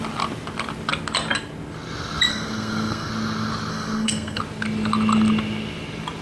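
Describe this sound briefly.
Scattered light clicks and clinks of small porcelain tea ware being handled and set down on a wooden tea tray, with two long, soft sniffs as the warmed tea leaves are smelled.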